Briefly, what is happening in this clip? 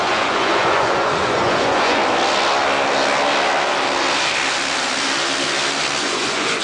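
A pack of speedway motorcycles racing, their 500 cc single-cylinder engines running hard. The engine pitch keeps rising and falling as the riders go round the track.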